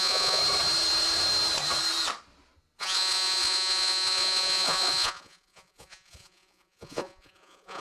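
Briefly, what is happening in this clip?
Cordless drill boring a small pilot hole through a rocket's airframe tube at the fin root.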